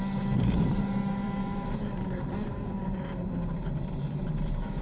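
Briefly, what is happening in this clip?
Race car engine heard from inside the cockpit, running under way as the car slows from high speed.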